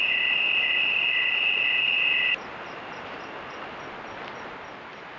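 Crickets trilling: one steady high trill with a second chirp pulsing about three times a second. Both cut off about two and a half seconds in, leaving a fainter trill and soft, quick, regular ticks.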